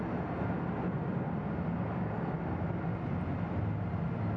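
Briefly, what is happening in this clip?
Boeing 757-300's twin Rolls-Royce RB211 turbofans spooling up to takeoff thrust.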